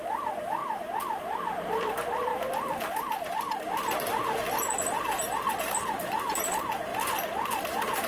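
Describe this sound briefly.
Ambulance siren sounding a rapid, even up-and-down yelp, heard from inside the patient compartment.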